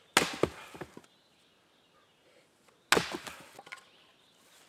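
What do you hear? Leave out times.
Firewood being split by hand with an axe.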